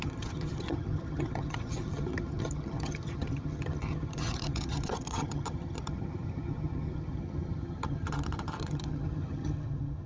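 A few sharp clicks and short scraping rustles from hands handling plastic parts in a car's engine bay, over a steady low rumble.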